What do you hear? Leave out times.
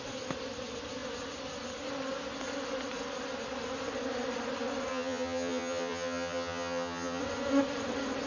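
A honeybee swarm buzzing in a steady, dense hum as it moves into a cavity in a rock face.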